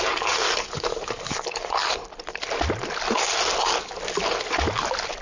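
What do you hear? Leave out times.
Fried chicken and sandwiches being crunched and bitten, with paper wrappers crinkling, in quick choppy cuts.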